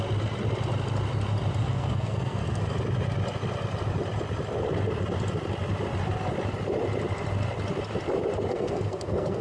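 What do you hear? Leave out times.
Diesel engines of a crawler bulldozer, a dump truck and a CAT 320 excavator running together as a steady low rumble.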